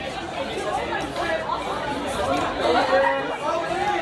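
Chatter of many students' voices in a large indoor hall, overlapping, with no single voice standing out.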